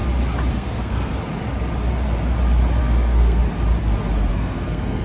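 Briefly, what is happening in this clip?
City road traffic.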